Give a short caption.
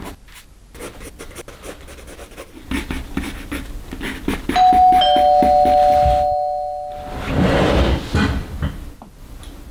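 Pencil scratching on paper in quick, uneven strokes.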